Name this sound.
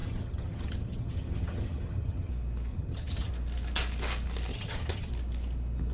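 card pack wrapper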